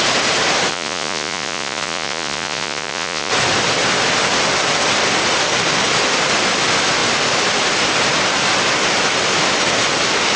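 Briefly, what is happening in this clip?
Steady noise of a fish-processing line's machinery and running water, with no separate clanks or knocks, and a faint steady high whine over it.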